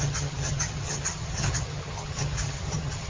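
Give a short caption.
Large tailoring scissors cutting through a blouse piece and its lining.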